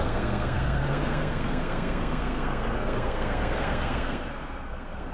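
Street traffic ambience: vehicle engines running and passing as a steady wash of noise, easing a little about four seconds in.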